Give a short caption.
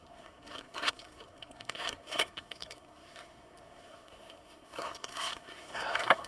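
Digging by hand and with a flat metal scraper in crunchy dump soil full of buried debris.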